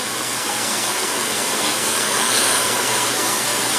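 Steady, even hiss of room noise in the pause between sentences, with no clear events.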